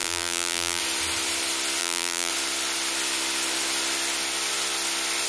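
Handheld electric core cutting machine boring into a reinforced concrete (RCC) wall: the motor runs steadily under load with the gritty grinding of the bit in the concrete, then stops abruptly.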